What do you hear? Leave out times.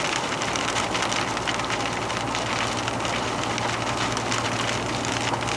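Truck cab noise while driving on a motorway: a steady low engine drone under road and wind noise, with frequent light crackling ticks.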